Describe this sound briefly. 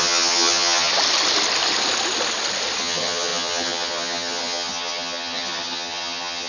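Shallow stream running over a stony bed.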